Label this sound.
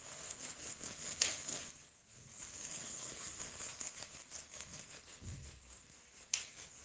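gearmotor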